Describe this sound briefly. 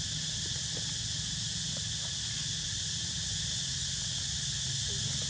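Insects droning steadily in high, even bands over a low steady rumble.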